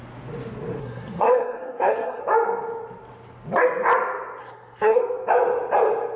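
A dog barking: about ten short, high barks, starting about one and a half seconds in and coming in a quicker run in the second half.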